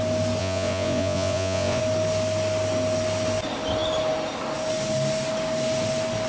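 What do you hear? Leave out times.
Canister vacuum cleaner running steadily, a constant motor whine over rushing airflow, as its floor nozzle is pushed back and forth over carpet.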